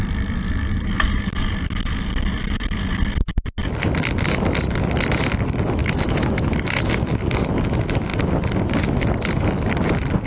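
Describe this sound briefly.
Steady rushing wind and tyre noise from a road bike riding on asphalt, heard through a bike-mounted camera's microphone.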